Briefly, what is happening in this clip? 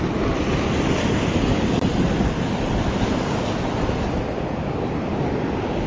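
Heavy sea surf breaking and washing over a rocky shoreline, with wind blowing on the microphone.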